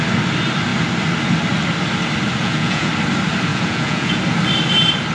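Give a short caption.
Steady roar of a stove's open burner flame under a kadhai, with hot oil sizzling as moong dal fries at high heat.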